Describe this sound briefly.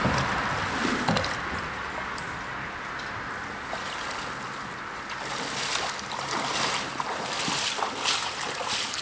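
Water sloshing and splashing as a submersible pump is carried and waded into a shallow river, with people's voices.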